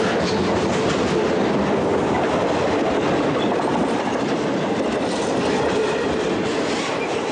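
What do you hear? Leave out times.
Freight train cars rolling past at speed: a loud, steady rumble of steel wheels on rail with clickety-clack over the rail joints.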